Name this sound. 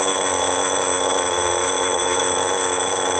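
RC nitro engine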